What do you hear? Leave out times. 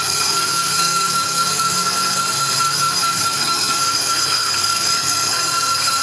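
Lathe spinning a motorcycle wheel hub while a cutting tool resurfaces the inside of its brake drum: steady machine noise with one constant high-pitched whine.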